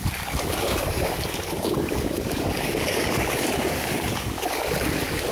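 Wind buffeting the microphone over choppy water, with small waves lapping and splashing close by.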